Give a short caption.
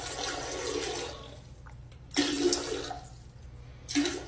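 Toilet flushing.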